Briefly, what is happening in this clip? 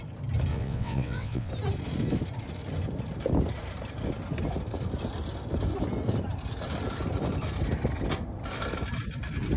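Horse-drawn double-decker tram rolling along its rails, a steady low rumble.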